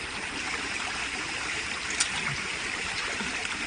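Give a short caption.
Steady rushing noise like running water.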